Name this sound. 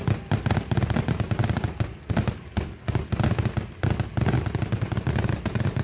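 fireworks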